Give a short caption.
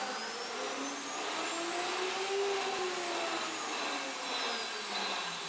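JCUT-1330H CNC wood router running.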